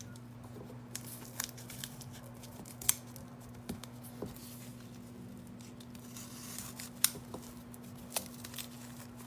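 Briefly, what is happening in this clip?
Paper wrapping of a firecracker being torn and peeled off by hand, in short tearing and crinkling bursts with scattered sharp clicks, over a steady low hum.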